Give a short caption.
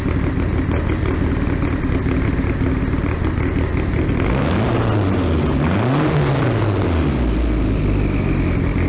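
1991 Mitsubishi Galant VR4's turbocharged 4G63 inline-four starting up and idling through a custom slip-on race exhaust.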